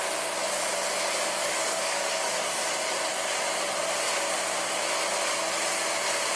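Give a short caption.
Rostselmash Vector 420 combine harvester running at work, a steady loud whirr of its threshing machinery with a dense hiss from the straw blown out the back.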